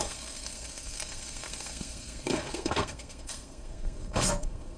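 Drained, still-wet diced carrots tipped into a skillet of butter, onion and celery, sizzling steadily, with a few clinks and knocks of cookware against the pan and one sharper clack about four seconds in.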